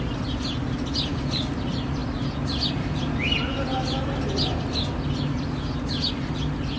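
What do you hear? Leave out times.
Birds chirping.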